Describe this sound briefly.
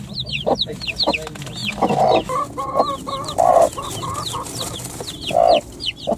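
A broody hen clucking in short, repeated calls while a crowd of young chicks peep continuously in high, quick chirps around her.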